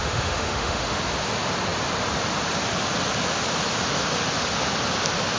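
Mountain river rushing over rocks in a steady, unbroken wash of whitewater noise.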